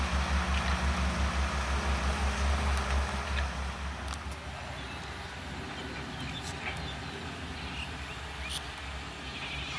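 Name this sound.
excavator engine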